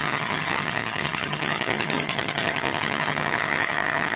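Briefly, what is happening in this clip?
Belt-driven brick crusher running under load, crushing pieces of brick with a continuous rattling grind over the steady drone of its drive.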